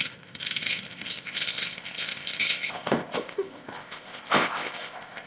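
Scissors cutting through plastic packing tape on a cardboard shipping box: scratchy rustling and crinkling of the tape, with sharper snips and crackles in the last couple of seconds.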